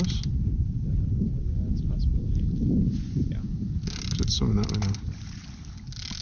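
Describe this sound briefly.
Indistinct talk over a steady low rumble, with scattered short clicks.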